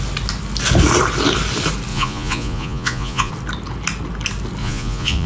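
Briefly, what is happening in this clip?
Close-up mouth sounds of a person biting and chewing chili-sauced octopus tentacles: many sharp wet clicks and smacks.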